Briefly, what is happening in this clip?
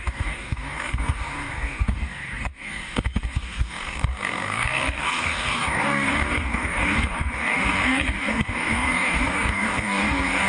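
Kawasaki KX250F motocross bike's four-stroke single-cylinder engine, heard from the rider's helmet, revving up and falling back again and again as it accelerates and shifts around a dirt track, with wind rumble and knocks over the helmet microphone.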